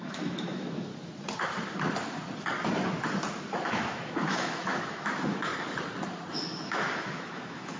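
Table tennis rally: the celluloid ball clicking off the bats and bouncing on the table, two or three sharp knocks a second, starting with the serve about a second in. The loudest knock comes near the end, as the point finishes.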